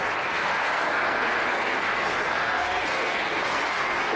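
Audience applauding, a steady, even clapping that holds at the same level throughout.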